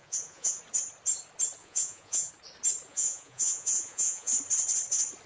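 Blue-crowned hanging parrot (serindit) calling a fast string of short, sharp, high-pitched notes, about three a second, over a steady background of running water.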